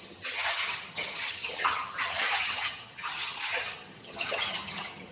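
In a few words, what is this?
splashing footsteps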